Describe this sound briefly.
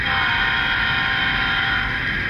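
Sound-equipped model diesel locomotive running with a steady engine sound from its small on-board speaker.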